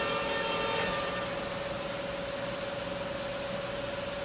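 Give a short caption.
A steady single-pitched tone, like an equipment whine or an alarm, held over an even hiss.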